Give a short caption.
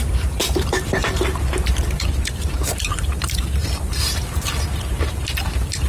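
People eating a meal: scattered short, sharp clicks of utensils against bowls, and chewing, over a low steady rumble.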